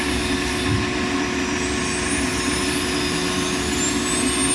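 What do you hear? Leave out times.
CNC router with a 9 kW air-cooled automatic-tool-change spindle, running through a tool change over the steady hum of its vacuum table pump.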